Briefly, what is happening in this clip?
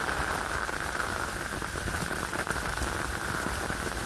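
Heavy rain falling on an umbrella: a dense, steady hiss of countless drop impacts.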